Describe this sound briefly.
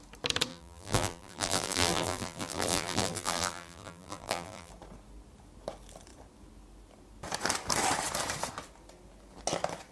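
Paper fast-food bags and cardboard food boxes rustling and crinkling in several bursts as they are handled and opened.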